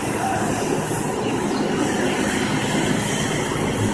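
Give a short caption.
Boeing 777-300ER's twin GE90 turbofans running at taxi power as the airliner rolls along the taxiway: a steady jet rush.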